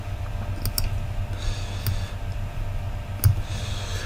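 A few faint computer-mouse clicks as elements of a diagram are selected and dragged, over quiet room noise.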